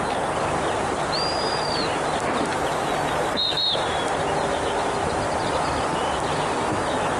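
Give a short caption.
Steady background noise of an open field.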